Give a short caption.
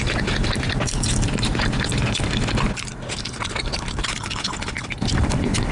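Close-miked eating sounds: chewing and biting into food, with some crunching.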